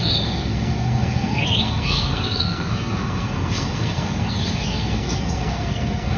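Distant siren wailing, slowly rising and falling, over a low steady rumble. Birds chirp briefly three times.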